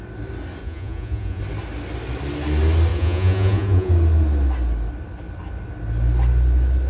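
A motor vehicle passing by: its engine note rises and then falls around the middle over a heavy low rumble, and a second rumble swells near the end.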